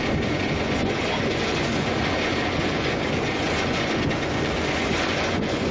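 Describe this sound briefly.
A ferry boat's engine running steadily under way, a loud, even noise with no breaks.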